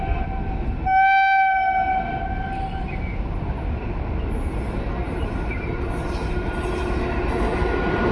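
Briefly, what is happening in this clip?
Indian Railways express train.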